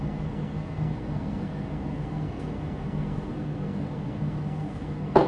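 Steady low mechanical hum, with one short sharp knock about four and a half seconds in.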